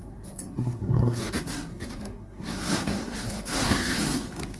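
Hand rubbing and handling a shrink-wrapped cardboard fireworks box: a few rustling, scraping sweeps, with the fullest ones near the middle and toward the end.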